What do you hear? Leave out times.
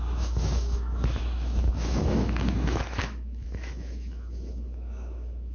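Clear plastic sleeve pages of a card binder crinkling and clicking as they are handled and turned.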